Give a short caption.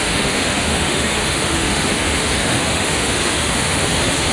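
Loud, steady rushing of a waterfall's falling water.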